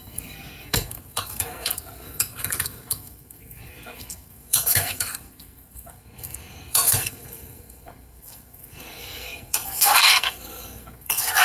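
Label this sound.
spoon and pot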